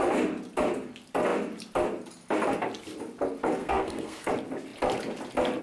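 Curdled sheep's milk in a large metal vat being stirred and broken up with a wooden stick: a rhythmic slosh and splash of curd and whey, about two strokes a second, that fades out near the end.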